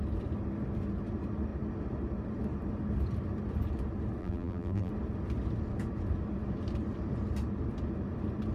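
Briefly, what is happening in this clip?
Car driving steadily on a winding road, heard from inside: a continuous low rumble of engine and tyres on asphalt with a steady hum, and a few faint ticks.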